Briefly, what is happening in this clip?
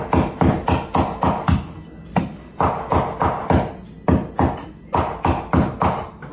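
Meat cleaver chopping crispy fried pork belly (lechon kawali) on a wooden cutting board.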